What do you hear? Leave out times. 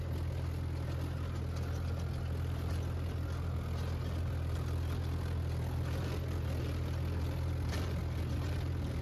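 Diesel tractor engine running steadily at a constant pace as the tractor works across a dry field.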